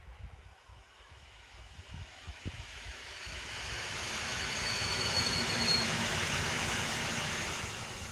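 Polregio EN57FPS electric multiple unit passing at speed: its rolling noise swells as it approaches, peaks as the cars go by and fades away near the end, with a brief high whine as it comes in.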